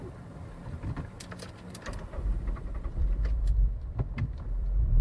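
Car engine and tyre noise heard from inside the cabin while driving on a wet track: a low rumble that grows louder about halfway through, with scattered small clicks.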